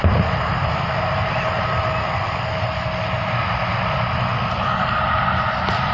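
A steady low mechanical hum with a faint high whine running through it, and one sharp firework bang shortly after the start.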